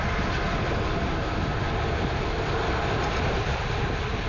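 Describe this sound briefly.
Loud, steady wind rushing over the microphone of a cyclist's onboard camera at race speed.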